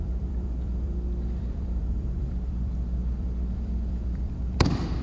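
Steady low hum in a church, with one sharp knock about five seconds in that rings on briefly in the room.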